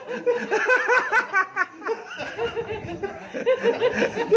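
Several men laughing in two bouts of rapid 'ha-ha' pulses, with a short lull about one and a half seconds in.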